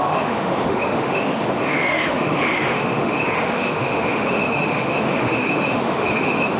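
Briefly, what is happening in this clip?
Birds calling over a steady rushing outdoor background noise.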